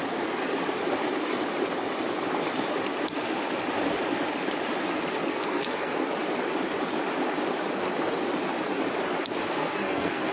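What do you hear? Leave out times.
Small mountain stream running steadily.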